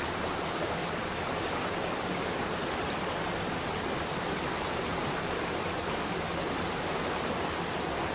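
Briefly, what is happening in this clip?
Steady rushing of running water, an even hiss with no separate splashes or drops.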